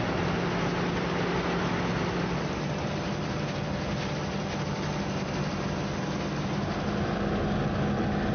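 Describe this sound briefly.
Heavy diesel road-paving machinery (asphalt paver and feeder) running, a steady engine drone with a few shifts in character.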